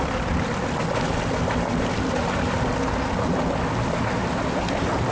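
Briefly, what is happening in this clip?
1990 Bimini 29 sportfisherman's engines running slowly as the boat moves off the dock, a steady low rumble with a faint hum.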